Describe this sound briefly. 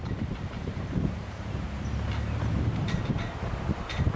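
Wind buffeting the camcorder microphone.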